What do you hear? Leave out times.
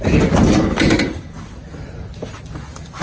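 Heavy oak firewood blocks thudding and knocking as they are dragged across a pickup bed with a hookaroon and dropped down. There are several separate knocks.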